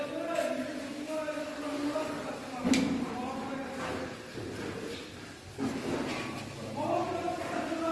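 People talking, with one sharp thump about two and a half seconds in.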